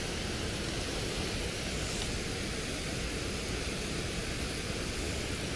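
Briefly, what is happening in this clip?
A steady, loud rushing roar with no break, heaviest in the low end.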